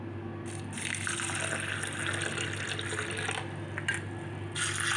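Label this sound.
water pouring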